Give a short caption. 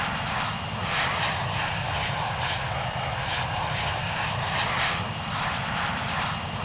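Boeing 737-700's CFM56 turbofan engines spooling up to takeoff thrust.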